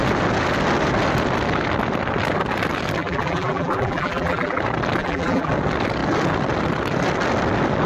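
Wind rushing over the microphone on a moving motorcycle, with the engine and road noise running steadily underneath.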